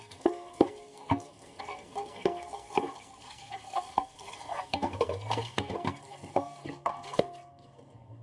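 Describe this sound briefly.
Water splashing in a stainless steel sink as an Instant air fryer basket is scrubbed with a soapy sponge and rinsed by hand, with frequent clatters and knocks of the basket against the sink.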